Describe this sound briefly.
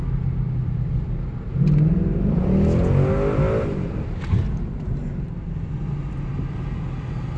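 2017 Ford Mustang's engine heard from inside the cabin, running steadily while cruising at low speed.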